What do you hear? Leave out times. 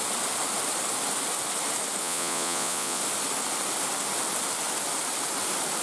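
Small waterfalls spilling over mossy rock: a steady rush of falling water.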